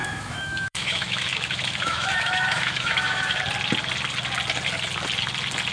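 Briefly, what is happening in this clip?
Chickens clucking now and then over a steady high hiss.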